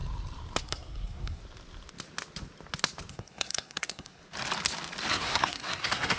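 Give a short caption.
Wood campfire crackling and popping, with many sharp snaps.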